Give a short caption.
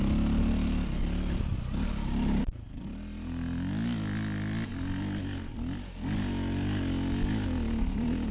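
Dirt bike engine running hard, its note rising and falling again and again as the throttle opens and closes on a rocky hill climb.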